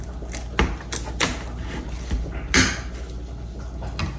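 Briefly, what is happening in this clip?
Rose stems being trimmed with scissors and handled on a kitchen countertop: scattered snips, clicks and knocks.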